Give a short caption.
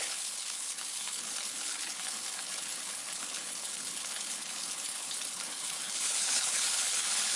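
Fried rice sizzling in a metal wok as a metal spatula stirs and scrapes it.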